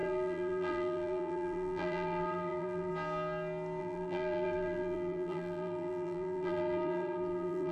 Ciril-Metodov Trg, Ljubljana, Slowenien - bells of St. Nikolaja cathedral
bells of St.Nicholas cathedral at noon, in the narrow streets around the church
(Sony PCM D50, DPA4060)